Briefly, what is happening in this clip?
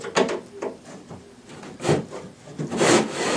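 Wooden cabinet back panel being pushed down by hand into its side channels. A few short knocks and scrapes.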